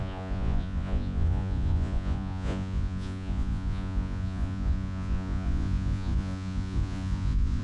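Open-air background with a steady low rumble and a few faint, scattered taps, the clearest about two and a half seconds in.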